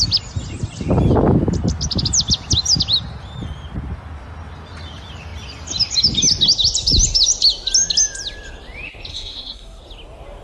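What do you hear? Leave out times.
Small birds chirping in quick twittering runs.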